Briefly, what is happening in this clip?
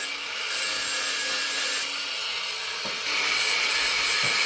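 Small handheld power tool running steadily as it grinds a small part held in the hands.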